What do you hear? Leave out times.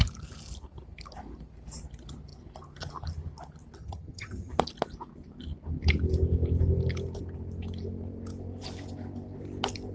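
Chewing and biting juicy watermelon chunks in syrup: wet, squishy mouth sounds broken by many short sharp clicks.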